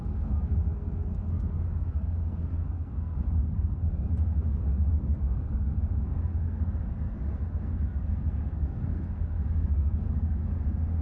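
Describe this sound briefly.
Road noise inside a moving car at highway speed: a steady low rumble of tyres and engine.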